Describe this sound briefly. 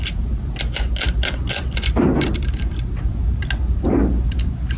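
Precision screwdriver working a small Phillips screw on an M.2 modem card in a metal router case, loosening it: irregular runs of quiet, sharp metal ticks.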